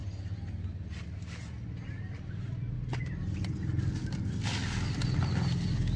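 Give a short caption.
Weeds being pulled up by hand, leaves rustling and stems crackling.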